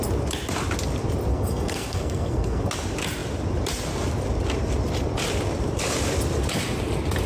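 Irregular sharp cracks and knocks of dry wood being cut or broken for firewood, about a dozen in all, with a few short rustles among them.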